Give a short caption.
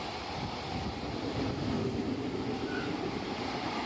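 A JR Freight EF210 electric locomotive hauling a container freight train passes through the station without stopping.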